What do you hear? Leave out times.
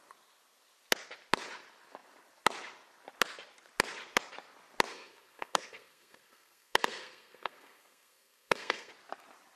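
Raccoon Fireworks 'Captain Raccoon' 20-shot, 1.2-inch-tube fireworks cake firing shot after shot.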